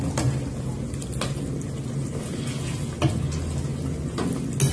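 A ladle stirring thick, simmering chicken curry in a pan, with a soft sizzle. The ladle knocks and scrapes against the pan a few times, sharpest near the end.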